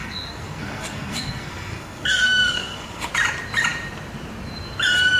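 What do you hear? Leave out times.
Black woodpecker calling from inside its nest hole.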